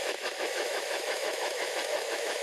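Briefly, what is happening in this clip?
P-SB11 spirit box sweeping AM and FM radio stations every 150 milliseconds, giving a steady choppy static hiss broken into rapid fragments.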